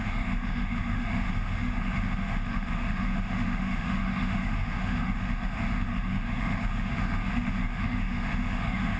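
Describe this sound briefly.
Flex-wing microlight trike's pusher engine and propeller running steadily at cruise power in flight, a constant low drone with wind rushing over the microphone.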